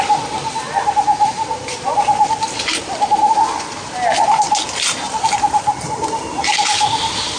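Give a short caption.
Forest ambience.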